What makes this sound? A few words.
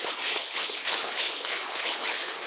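audience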